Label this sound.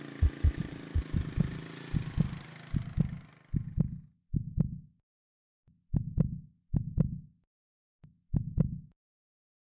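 heartbeat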